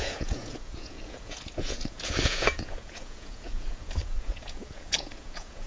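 A person chewing a large mouthful of food close to the microphone, with many small wet clicks and smacks and two brief breathy rushes, one near the start and one about halfway through.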